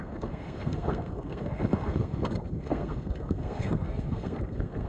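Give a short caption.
Wind buffeting the microphone over steady water noise: choppy sea slapping and splashing against a small outrigger boat's hull in an irregular stream.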